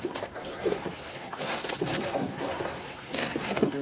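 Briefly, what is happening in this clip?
Choppy sea water sloshing and splashing against a small boat's hull, a steady wash of noise with irregular slaps, in rough waves.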